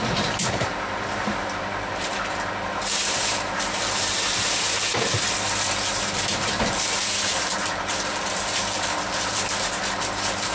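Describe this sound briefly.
Steady hum of a kitchen appliance, with occasional knocks and clatter of kitchenware being handled.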